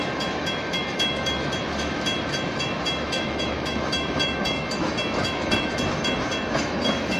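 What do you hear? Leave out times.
Freight train of tank cars rolling through a grade crossing, wheels rumbling steadily on the rails. Over it, the crossing's WCH mechanical bells ring with rapid, even strokes.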